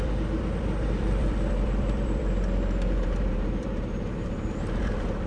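Semi truck's diesel engine running steadily as the rig creeps along at walking pace, heard from inside the cab as a low drone.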